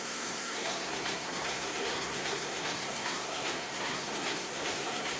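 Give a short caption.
A wine capsule machine running at its glue metering unit and band feed: a steady mechanical hiss with a few held tones.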